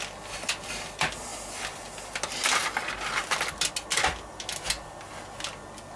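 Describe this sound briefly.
Metal spatula scraping frozen ice cream off a chilled stainless steel pan as it rolls it up, in short irregular scrapes and clicks.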